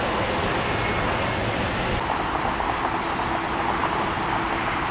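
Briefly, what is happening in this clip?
Jet airliner engines running, a steady loud roar with a faint high whine over it.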